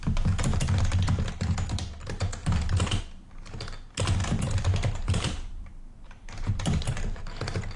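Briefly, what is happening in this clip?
Typing on a computer keyboard: quick irregular runs of keystrokes broken by brief pauses.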